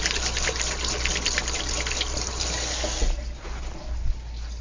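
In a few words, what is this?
sizzling fat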